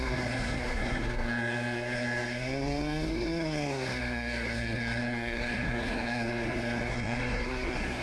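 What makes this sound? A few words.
engine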